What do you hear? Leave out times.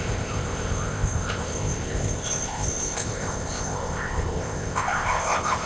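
DB amplified speaker humming steadily with its power on. This is the abnormally loud hum being traced, though no offset voltage is found at the speaker output.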